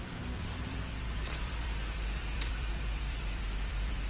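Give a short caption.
Steady low engine and road rumble heard from inside a moving car in traffic.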